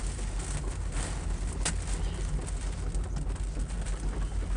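Tornado winds and rain buffeting the armored storm-chase vehicle, heard from inside the cab as a steady loud low rumble with a hiss over it, with a single sharp knock about two seconds in.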